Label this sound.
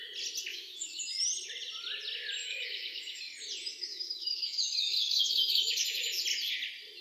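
birds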